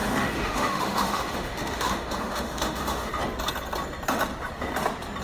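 Grilled lobster shell crackling and snapping as hands pull it apart, with irregular small cracks and one sharper snap about four seconds in, over a steady low background hum.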